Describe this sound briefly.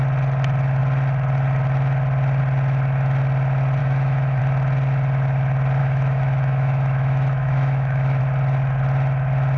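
A front-loader tractor's engine running at a steady, unchanging speed as the tractor drives along, heard close up from the hood.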